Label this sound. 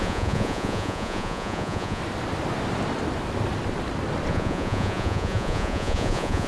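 ocean surf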